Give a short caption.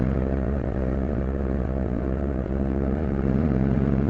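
Honda Africa Twin 1100 DCT's parallel-twin engine running with its stock exhaust while riding on the road, the engine note swelling louder several times.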